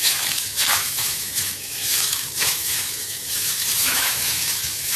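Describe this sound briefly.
Plastic-gloved hands squeezing and working a crumbly dough of sweet tapioca starch and wheat flour in a glass bowl: an irregular crunching, crinkling rustle. The dough is still dry and has not yet come together.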